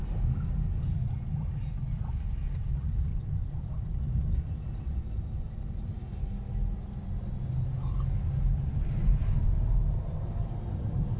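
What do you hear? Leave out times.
Steady low rumble of a Toyota Vellfire 3.5 on the move, heard inside the cabin. The engine drone and tyre noise on the wet road blend into one even roar.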